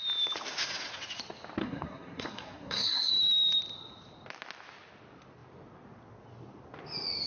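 Consumer fireworks going off: three whistling shells, each shrieking for about a second with a slightly falling pitch, near the start, about two and a half seconds in and about six and a half seconds in. Sharp bangs and crackling bursts come in between.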